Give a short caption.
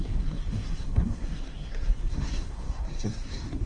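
Fishing reel working against a hooked redfish.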